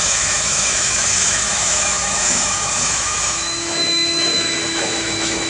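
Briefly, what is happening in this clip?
Wet/dry shop vacuum running steadily while its hose nozzle works over a carpeted car floor mat.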